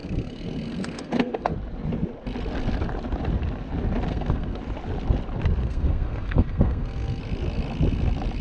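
Mountain bike riding a dirt trail: knobby tyres rolling on packed earth, with the bike rattling and clicking over bumps and wind rumbling on the microphone. Near the end the tyres run onto loose stones.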